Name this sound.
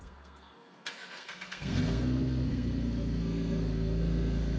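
car exhaust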